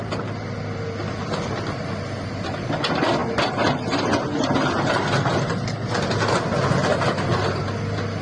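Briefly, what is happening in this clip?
Kobelco SK210 tracked excavator working: its diesel engine running steadily under load with a constant hum, while the bucket dumps and pushes soil on a heap, adding repeated knocks, clatters and the rush of falling earth.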